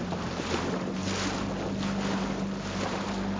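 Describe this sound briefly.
Wind buffeting the microphone and water rushing past the hull of a sailboat under way.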